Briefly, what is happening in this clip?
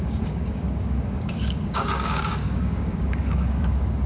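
Plastic toy food being handled.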